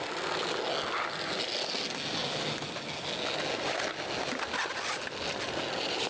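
Skateboard wheels rolling on smooth concrete in a steady rumble, with a few sharp knocks of the board.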